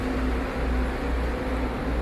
十分車站, Pingxi District, New Taipei City - Train pull into the station
Train pull into the station .
New Taipei City, Taiwan, 13 November 2012, ~16:00